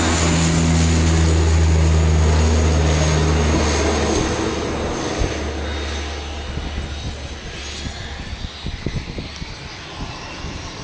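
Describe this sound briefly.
Twin-turboprop airliner moving along the runway.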